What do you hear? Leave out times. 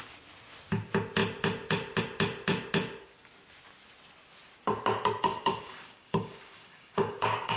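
Small steel-headed hammer tapping a thin wooden wedge into the top of a stool leg's through-tenon, wedging the joint tight.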